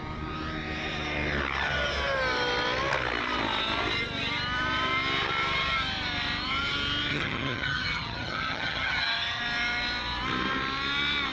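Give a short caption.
Nitro RC helicopter engine and rotors whining in flight, the pitch continually swooping up and down as the helicopter manoeuvres.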